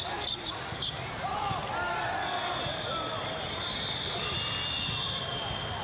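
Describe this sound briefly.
Busy volleyball tournament hall with many courts: a steady din of many voices carrying and echoing in the large room, mixed with ball hits and frequent short high-pitched squeaks and whistle tones from the courts.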